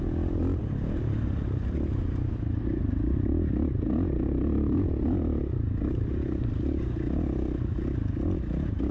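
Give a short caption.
KTM 450 XC dirt bike's single-cylinder four-stroke engine running steadily under throttle while riding a dirt trail, with small rises and falls in engine speed.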